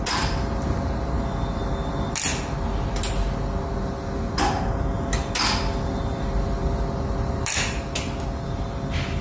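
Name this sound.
welding machine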